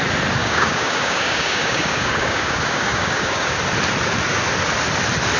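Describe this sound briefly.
Pacific Ocean surf breaking and washing up the beach in a steady rush, with wind buffeting the microphone.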